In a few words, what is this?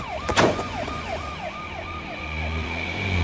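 siren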